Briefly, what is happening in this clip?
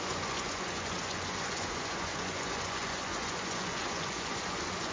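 Steady, loud rush of heavy rain and flowing floodwater.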